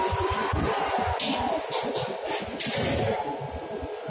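Schindler service elevator car at rest with low background noise, a few sharp clicks and a louder knock about three seconds in.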